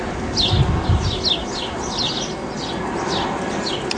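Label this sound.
chirping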